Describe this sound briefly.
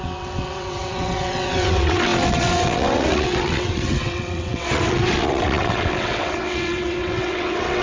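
SAB Goblin 500 electric radio-control helicopter in flight.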